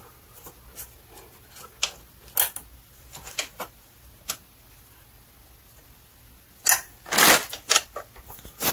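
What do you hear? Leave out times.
Scattered small metallic clicks and taps as bolts are turned with a hex key to fix a gaming chair's seat tray mechanism.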